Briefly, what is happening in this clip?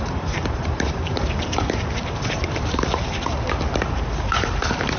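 Pickleball paddles striking a hard plastic ball.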